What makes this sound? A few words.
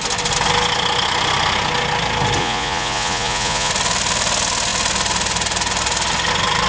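bulldozer engine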